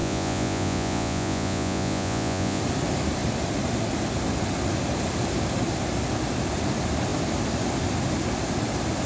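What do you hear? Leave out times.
Floodwater pouring over a full tank's overflow weir and churning into white foam below: a loud, steady rush of water.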